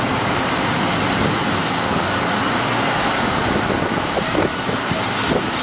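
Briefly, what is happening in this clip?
Hydraulic excavator demolishing a brick building: its diesel engine runs steadily under load, with a few sharp knocks and crashes of masonry and debris as the bucket tears at the wall.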